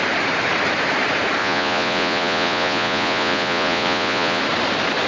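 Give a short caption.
Heavy rain falling as a steady, dense hiss without a break.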